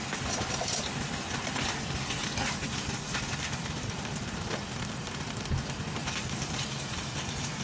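Chicken breasts sizzling in hot olive oil in a frying pan: a faint, even crackle with scattered sharper pops and ticks as the pieces are turned over with metal tongs.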